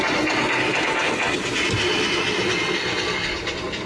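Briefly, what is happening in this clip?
Model steam locomotive's DCC sound decoder (ESU LokSound V4 Micro) playing pannier tank exhaust through a small speaker as the loco runs: steady rhythmic chuffing.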